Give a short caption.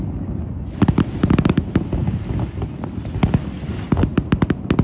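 Fireworks display.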